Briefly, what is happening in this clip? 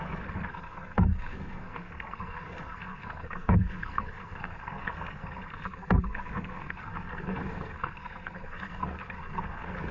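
A kayak moving on calm river water, heard from a camera mounted on its bow: a steady wash of water and hull noise.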